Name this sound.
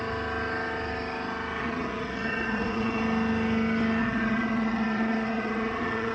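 hydraulic baler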